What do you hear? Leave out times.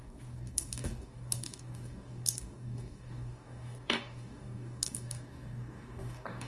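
Loose beads and small jewelry pieces clicking lightly against each other and the tabletop as fingers push and sort them: scattered, irregular sharp ticks.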